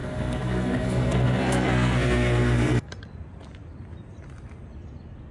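A motor vehicle's engine, a steady low hum with rising noise that grows louder for about three seconds, then cuts off abruptly.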